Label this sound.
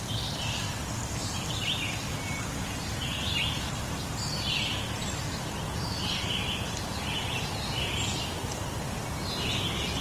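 bird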